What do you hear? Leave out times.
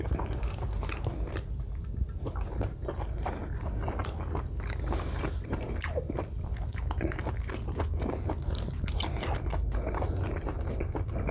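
Close-miked eating sounds of a person chewing and biting mouthfuls of rice and meat, with crunches and a steady run of small wet mouth clicks.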